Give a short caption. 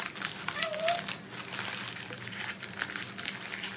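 Scissors cutting through thin colour paper, with the paper crinkling and rustling as it is handled, in dense irregular crackles.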